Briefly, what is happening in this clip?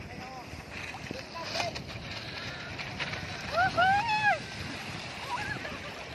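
Shallow sea surf washing and splashing around the microphone, with people's voices calling out over it.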